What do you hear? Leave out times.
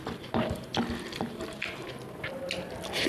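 Close-miked hand-eating sounds: fingers mixing rice on a steel plate, and chewing with many small wet clicks and smacks.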